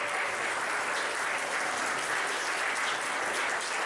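Congregation applauding, loud and steady.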